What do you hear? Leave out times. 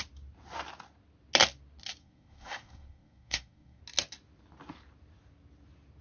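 Small metal charms clinking as they are dropped and moved by hand on a mirrored tray. About a dozen short, sharp clinks come at irregular intervals.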